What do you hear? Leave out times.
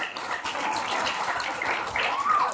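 Audience clapping and cheering, with several high whoops and shouts that rise and fall in pitch over the applause.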